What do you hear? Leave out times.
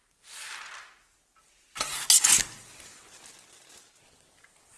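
A steel spade scooping sprouted barley green malt off a metal tray and tipping it into a plastic bucket.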